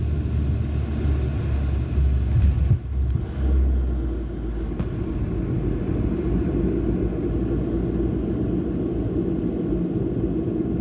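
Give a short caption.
Twin-turboprop cabin noise inside a de Havilland Canada Dash 8-100 after landing.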